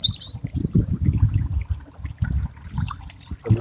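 A small motorboat moving slowly through water under an electric trolling motor, with a low, uneven rumble throughout. A bird chirps briefly near the start.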